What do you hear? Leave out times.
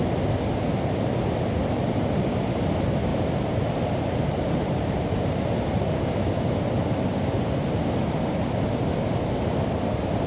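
Waterfall.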